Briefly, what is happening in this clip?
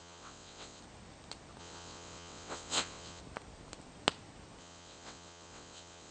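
Wood campfire crackling: irregular sharp pops and snaps.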